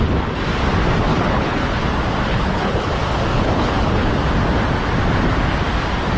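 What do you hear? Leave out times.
Atlantic Ocean waves rushing in as a steady, continuous wash of surf.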